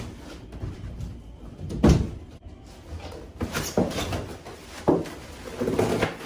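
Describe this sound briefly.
Unboxing noise: a cardboard box knocked and thumped several times as it is lifted off, and a clear plastic bag crinkling as it is pulled off an upright air compressor.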